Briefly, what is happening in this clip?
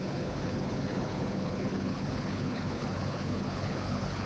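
Ferryboat under way: its engines running with a steady low drone and a steady hum above it, over water rushing and foaming along the hull.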